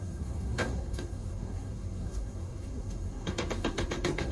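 A utensil stirring and knocking against a cooking pot: a couple of sharp knocks about a second in, then a quick run of about ten clicks near the end, over a steady low hum.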